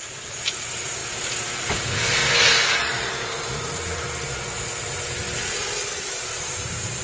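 Idling engines of a parked Honda CRX and Honda Civic, a steady low rumble while they warm up. About two to three seconds in, a brief rushing noise swells and fades.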